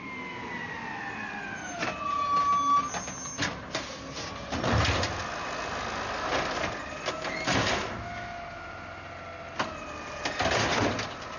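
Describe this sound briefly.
Automated side-loader garbage truck emptying a curbside cart. The engine and hydraulics whine up and down in pitch as the arm moves, and a run of loud bangs comes as the cart is dumped and knocked against the hopper. Afterwards the truck runs more quietly.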